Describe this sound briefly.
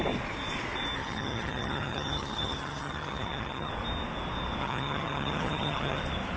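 City street traffic: steady road noise from cars driving on a wide multi-lane road.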